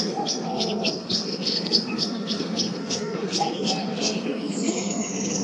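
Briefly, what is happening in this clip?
Tawny grassbird singing in grassland.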